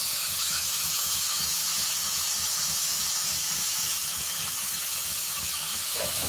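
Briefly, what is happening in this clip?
Chicken pieces frying in hot oil in a wok: a steady sizzle.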